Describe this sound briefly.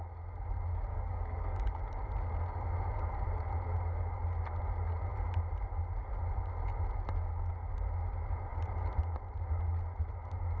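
Bicycle riding on a wet paved path, heard through a handlebar-mounted GoPro: a loud, steady rumble of wind and road vibration with scattered light ticks.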